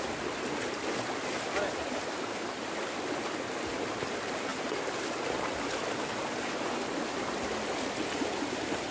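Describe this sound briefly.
Steady rush of flowing stream water, with a few light knocks.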